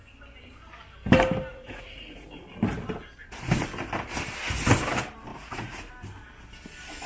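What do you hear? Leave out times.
Metal mahjong table legs knocking and clanking as they are set down and handled on a cardboard box.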